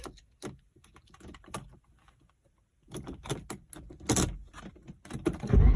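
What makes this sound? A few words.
car engine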